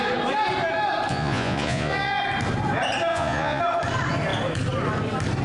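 A basketball bouncing on a gym floor at irregular intervals, with voices of players and spectators all around.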